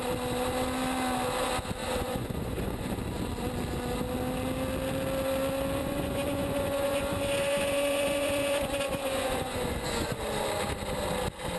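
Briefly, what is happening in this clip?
Suzuki GSX-R750 inline-four engine running hard at high, fairly steady revs, its pitch climbing slowly with a few brief breaks.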